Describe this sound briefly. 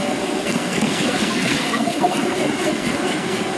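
Wood lathe running steadily while a turning tool cuts the spinning wood: the motor's wavering drone sits under a continuous scraping, grainy cutting noise.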